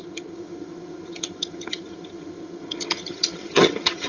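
Light scattered clicks of small plastic accessories and their bag being handled, then a sharp knock just before four seconds in as a part is set down on the table, and a plastic bag starting to crinkle near the end. A faint steady hum lies under it all.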